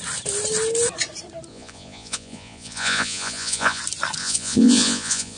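Stone grinding slab and stone roller (sil-batta) worked by hand, with light scraping and knocking. A short, loud animal call comes near the end.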